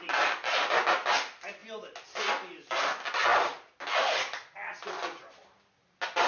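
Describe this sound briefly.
Duct tape being pulled off the roll in repeated ripping strokes as it is wound round and round, with a few short pauses.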